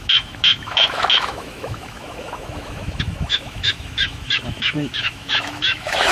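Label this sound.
frog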